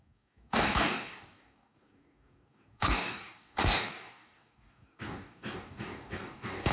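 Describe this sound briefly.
Revolver shots fired in a practical shooting stage, about fourteen in all, mostly in quick pairs with short pauses between groups, each shot trailing off in echo.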